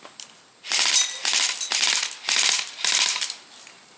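Battery-powered airsoft rifle firing on automatic: four short bursts of rapid shots, starting about a second in.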